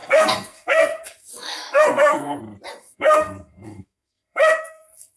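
A Doberman barking: a series of loud, sharp barks in bursts, about seven in all, with a short pause before a last bark near the end.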